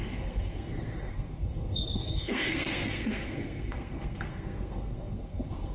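Two sharp knocks of a table tennis ball about two and a half seconds in, the second a little quieter, over the low steady background of a large sports hall.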